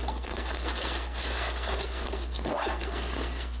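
Zipper on an oversized fanny pack being worked by hand, a series of short rasping pulls.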